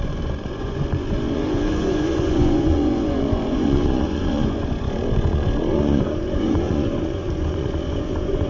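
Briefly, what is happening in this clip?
Two-stroke engine of a Husqvarna TE 300 enduro motorcycle running under a rider on a dirt trail.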